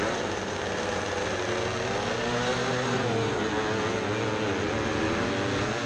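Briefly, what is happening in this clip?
Vintage race car engine running hard at racing speed, its pitch rising and falling repeatedly as it accelerates and lifts.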